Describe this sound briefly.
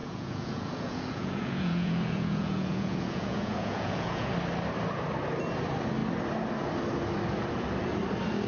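CFM56-7B jet engines of a Boeing 737-900ER running at taxi power, a steady rushing hum with low droning tones that swell and fade.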